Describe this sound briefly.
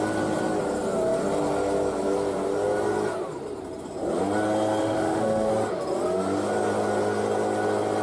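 Leaf blower engine running at high throttle.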